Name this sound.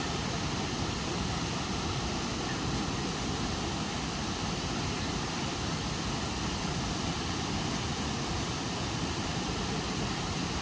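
waterfall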